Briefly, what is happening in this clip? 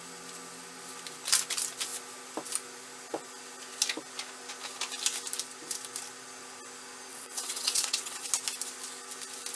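Kraft paper crinkling and rustling in repeated bursts as it is folded over the mouths of glass jars and tied down with twine.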